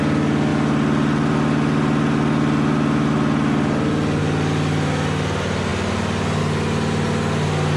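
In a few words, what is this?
tractor engine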